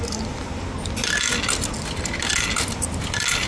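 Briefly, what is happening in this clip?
Coins dropped one at a time into a coffee vending machine's coin slot, each clinking and rattling down into the coin mechanism.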